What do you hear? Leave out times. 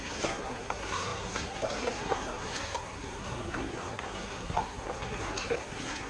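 Kayak paddle dipping into still water, with trickling and many small scattered splashes and drips.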